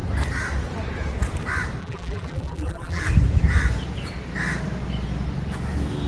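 A crow cawing, four short caws about a second and a half apart. Near the end a steady background noise comes in.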